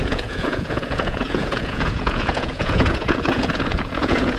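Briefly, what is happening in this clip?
Mountain bike rolling over a rough trail, a steady rough noise that rises and falls.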